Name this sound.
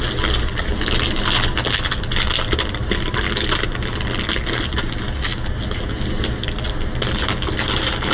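plastic bag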